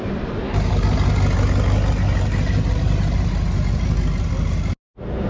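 Vehicle engine running steadily, louder and fuller from about a second in, with a brief cut to silence near the end.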